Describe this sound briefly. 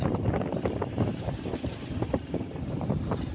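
Wind buffeting the microphone: a loud, irregular low rumble with rapid gusty thumps.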